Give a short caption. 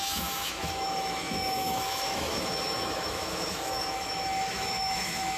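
Upright vacuum cleaner running steadily on carpet, with a constant high motor whine over the hiss of the suction and brushroll. A few brief knocks come through.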